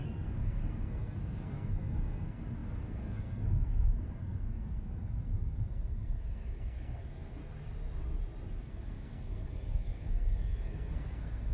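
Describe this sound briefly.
Car driving through city traffic.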